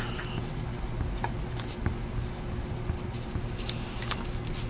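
A marker writing: quiet scratching with scattered faint ticks, and a sharp click right at the start.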